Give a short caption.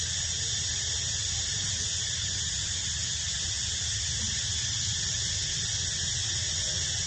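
Steady, high-pitched buzzing of cicadas in forest, with a low rumble underneath.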